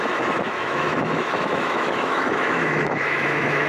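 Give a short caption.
Turbocharged Mitsubishi Lancer Evolution X driving by.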